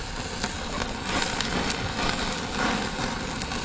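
Chicken thighs faintly sizzling and crackling on the grate of a charcoal kettle grill, directly over the coals where the skin is burning.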